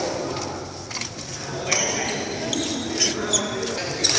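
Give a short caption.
Badminton rally.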